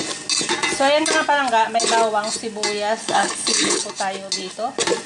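A spatula stirring and scraping garlic, onion and chili around a stainless steel pot: repeated clicks and scrapes of the utensil on the metal, with short squeaky scraping tones.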